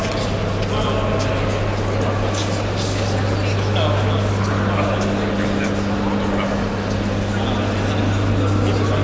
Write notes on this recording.
Tate Modern entry hall drone London UK